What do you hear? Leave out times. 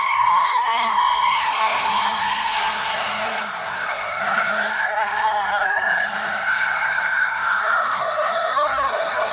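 Several fire engine sirens wailing at once, their long rising and falling glides overlapping.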